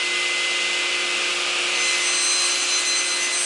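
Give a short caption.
SawStop table saw switched on and spinning up to a steady whine.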